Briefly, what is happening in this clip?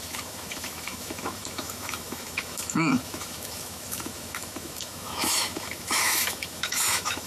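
A person chewing quietly on a mouthful of pan-fried noodle okonomiyaki.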